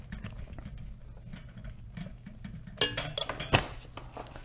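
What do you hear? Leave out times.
Scattered small metal clicks and taps of a nut driver working the rusty nuts on an old desk fan's wire guard cage.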